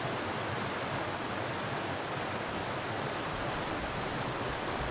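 Waterfalls and the river rapids below them rushing, a steady, even hiss of falling and churning water; it cuts off suddenly near the end.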